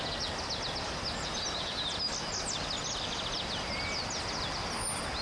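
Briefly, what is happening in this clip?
Open-air ambience of birds chirping in repeated quick trills over a steady, high insect drone.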